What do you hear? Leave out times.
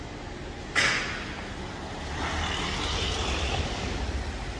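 Street traffic in a narrow city lane.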